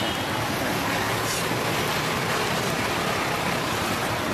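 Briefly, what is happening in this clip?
Street traffic.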